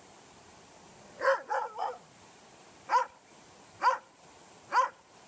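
Dog barking: a quick run of three barks about one and a half seconds in, then three single barks about a second apart.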